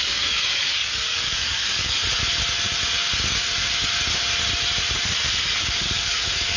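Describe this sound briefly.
A machine running steadily: a loud, even hiss over a low rumble.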